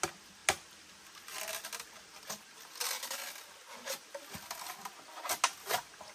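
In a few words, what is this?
knocks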